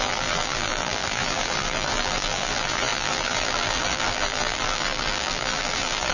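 Pomfret curry in coconut-milk gravy bubbling and sizzling steadily in a kadai over a gas flame as the gravy thickens.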